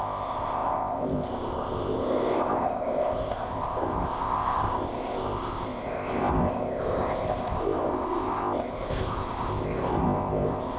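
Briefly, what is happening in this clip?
Longboard's urethane wheels rolling fast on asphalt.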